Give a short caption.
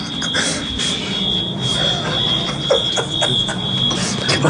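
Recorded smoke-alarm tone played through a speaker, a steady high-pitched tone that never stops.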